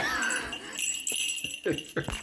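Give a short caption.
A cat scrambling and pouncing on a vinyl floor: spells of rapid claw clicks, taps and skitters with a light jingling, broken by pauses.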